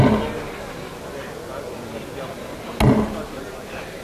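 Two sharp knocks about three seconds apart: steel-tipped darts striking a Winmau bristle dartboard.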